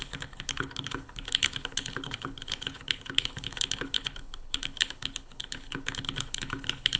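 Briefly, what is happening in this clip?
Continuous typing on a Tokyo 60 60% mechanical keyboard fitted with lubed Cherry MX Black linear switches on 63.5 g Sprit springs.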